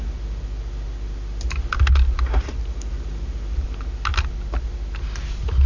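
Computer keyboard keys and mouse buttons clicking: scattered separate clicks, grouped about two seconds in and again past four seconds, with a dull low thump about two seconds in and another near the end.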